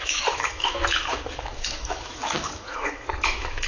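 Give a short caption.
Close-miked eating sounds: wet slurping and chewing of spicy ramen noodles and broth with bean sprouts, in bursts with short pauses.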